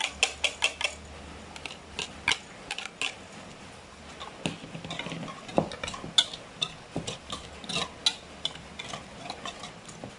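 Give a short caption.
Metal wire whisk beating a runny egg mixture in a plastic bowl.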